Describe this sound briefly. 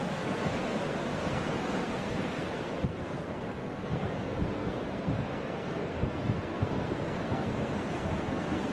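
Heavy surf breaking on a beach, a steady wash of waves, with strong wind buffeting the microphone in gusts.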